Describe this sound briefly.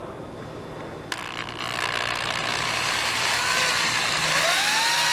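Electric drill driving a screw through a steel plant hook's mounting plate into a treated wooden post.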